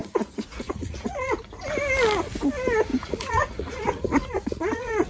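Dalmatian puppies about two weeks old squeaking and whimpering while they nurse: many short, high calls that rise and fall, one after another.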